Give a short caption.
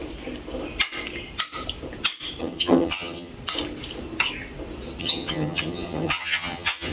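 Metal spoon scraping and clinking against a ceramic plate in quick irregular strokes, with the wet squish of pork slices being tossed in starch and fish sauce to marinate.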